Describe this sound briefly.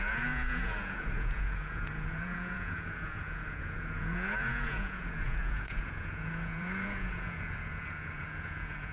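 Snowmobile engine running under way, its pitch rising and falling repeatedly as the throttle is worked, with a couple of sharp knocks.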